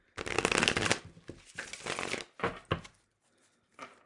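A Morgan-Greer tarot deck being shuffled by hand: about two seconds of steady shuffling, then a few short bursts as the cards are settled.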